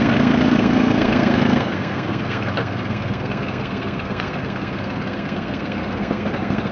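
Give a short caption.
Mitsubishi WS200A backhoe loader's diesel engine running while the backhoe arm digs. It swells a few times.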